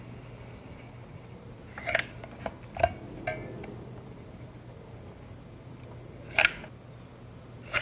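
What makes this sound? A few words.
sealant tube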